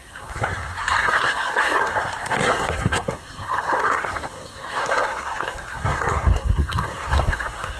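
Dog wading in shallow water, the water sloshing and splashing around its legs.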